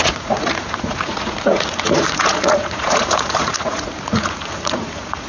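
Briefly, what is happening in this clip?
Bubble wrap and plastic packaging crinkling and rustling as they are handled and unwrapped, in irregular crackles and bursts with short pauses between.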